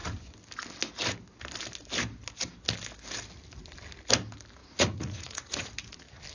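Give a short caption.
A large glossy mixed slime being stretched, folded and pressed by hand: sticky crackling and clusters of sharp popping clicks as trapped air bursts.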